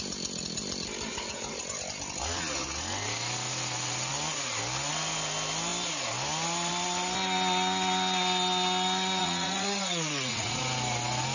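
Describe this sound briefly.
Gasoline chainsaw running steadily.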